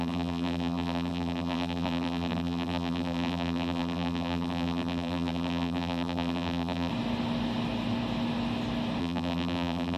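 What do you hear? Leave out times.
Steady mechanical hum with one strong low tone and a few fainter higher ones, over an even hiss.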